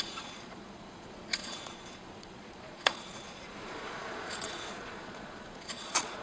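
Tiny knife slicing raw meat on a miniature wooden cutting board: four sharp taps as the blade meets the board, the loudest about halfway through, and a soft scraping stretch between the last two.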